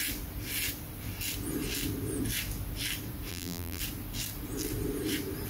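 Open-comb safety razor (Goodfellas' Smile with an Astra Platinum blade) scraping through lathered stubble on the neck in about a dozen short strokes, roughly two a second, on the across-the-grain pass. The strokes are faint.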